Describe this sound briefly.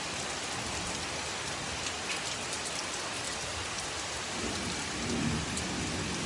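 Heavy rain pouring down steadily.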